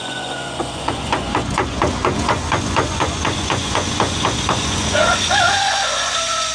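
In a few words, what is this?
rooster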